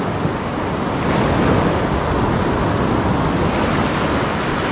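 Ocean surf breaking and washing up the shore: a steady rush of water that swells a little about a second in.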